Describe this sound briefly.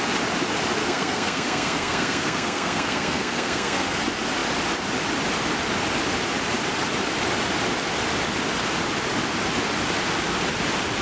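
River rapids: fast water rushing and churning over boulders, a steady, dense rush of white water.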